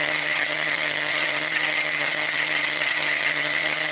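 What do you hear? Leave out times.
Brushless electric motor and propeller of a Volantex Ranger EX RC plane, heard through its onboard camera, running steadily at cruise throttle: a constant-pitch hum and whine over a rush of wind noise.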